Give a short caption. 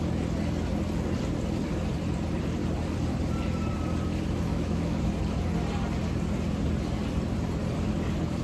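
A generator running steadily with an even low hum, along with the whir of fans.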